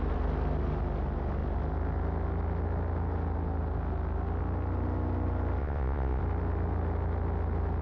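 Paramotor engine and propeller running steadily in flight, its pitch easing slightly about halfway through, over a heavy low rumble.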